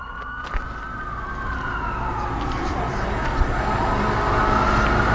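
Emergency vehicle siren in a slow wail, its pitch rising and falling over a few seconds and growing louder, over a low rumble, with a single click about a second in.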